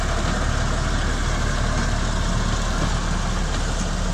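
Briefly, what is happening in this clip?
Mk48 narrow-gauge diesel locomotive running light, its engine note slowly fading as it moves away along the track.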